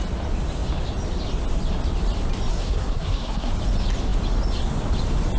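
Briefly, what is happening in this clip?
Small birds chirping in quick, scattered notes over a steady low outdoor rumble.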